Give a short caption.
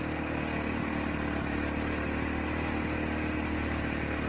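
A 1974 Victa Sports 160cc two-stroke lawnmower engine running steadily as the mower is pushed across grass, mowing.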